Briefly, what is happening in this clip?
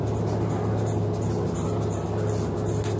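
Small scissors working slowly through a thick ponytail of hair: faint scratchy snips and crunching over a steady low hum.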